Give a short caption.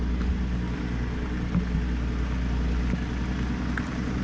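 Low, steady rumble of a motor vehicle engine running.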